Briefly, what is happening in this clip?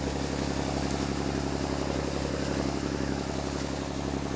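Boat engine running steadily while the boat is under way, with the rushing, churning water of the wake.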